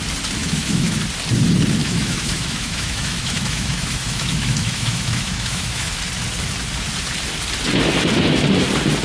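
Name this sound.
thunderstorm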